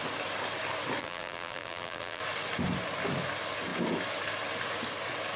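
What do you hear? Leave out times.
Steady hiss of chicken cooking in a steel pot on a gas stove, with a few light knocks and a short clink as spice jars are handled, the last one the loudest.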